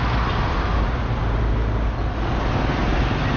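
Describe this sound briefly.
Motorbike riding through town traffic: its engine runs steadily under a heavy rush of road and wind noise, with other motorbikes and cars around it.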